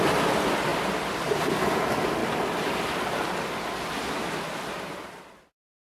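Steady rush of ocean surf that fades in, holds, and fades away near the end.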